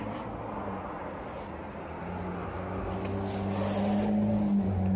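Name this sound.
car engine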